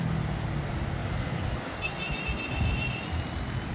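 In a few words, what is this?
road traffic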